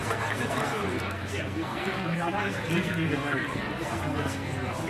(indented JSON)
{
  "title": "E Liberty St, Ann Arbor, MI, USA - Avalon, 11:30 am Saturday morning",
  "date": "2018-03-31 11:30:00",
  "latitude": "42.28",
  "longitude": "-83.75",
  "altitude": "257",
  "timezone": "America/Detroit"
}